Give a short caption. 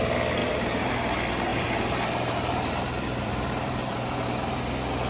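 Chaff cutter running steadily with a constant motor hum.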